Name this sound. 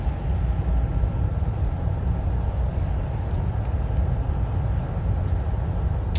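insect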